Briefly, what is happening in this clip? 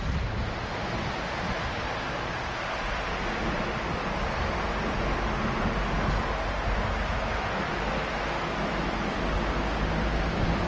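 Wind rumbling and buffeting on the microphone over a steady outdoor hiss.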